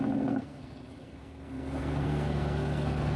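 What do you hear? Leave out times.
Truck cab noise while driving: a steady engine drone.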